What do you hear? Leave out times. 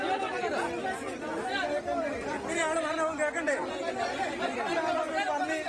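A crowd of men arguing, many voices loud and overlapping.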